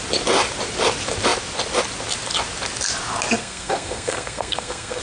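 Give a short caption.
Crackers being bitten and chewed: a long run of crisp, irregular crunches.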